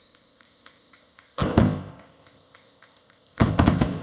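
Aerial firework shells bursting: a pair of sharp booms about one and a half seconds in, then a quick cluster of three or four booms near the end, each trailing off in a rumbling echo.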